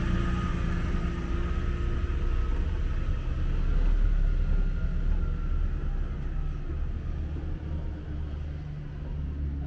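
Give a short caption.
Road traffic: a car going past.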